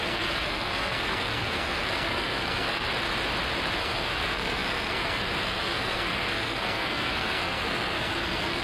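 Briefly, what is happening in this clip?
Colchester Student lathe turning aluminium with a carbide tool under cut: a loud, steady hiss-like cutting noise over the running machine, with a faint steady hum underneath.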